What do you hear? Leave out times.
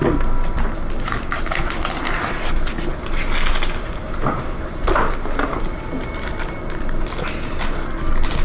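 Hockey card packs being opened and handled: foil wrappers crinkling and tearing in irregular bursts.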